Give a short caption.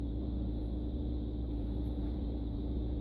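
Steady room tone: a low hum with a constant mid-pitched tone and a faint high whine, unchanging throughout, with only a few faint ticks.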